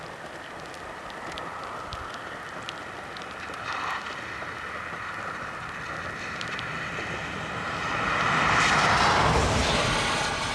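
A distant engine drone that grows gradually, peaks about eight and a half to nine and a half seconds in, then fades away, like a machine passing by.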